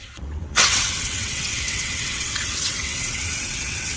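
Water spraying from a pistol-grip hose spray nozzle in a steady hiss at good pressure, starting abruptly about a second in.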